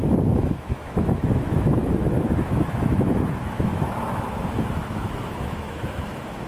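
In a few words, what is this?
wind noise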